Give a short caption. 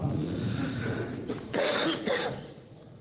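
A cough.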